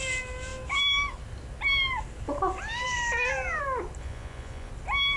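Kittens mewing: about five short, high-pitched meows, two of them overlapping around two and a half seconds in.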